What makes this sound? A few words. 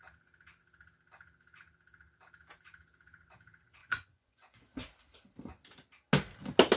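electric motor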